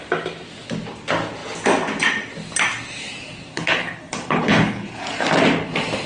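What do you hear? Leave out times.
Irregular clicks, knocks and rattles of wires, tools and parts being handled on a hard workbench while AC input leads are connected to an SMPS circuit board, over a faint low steady hum.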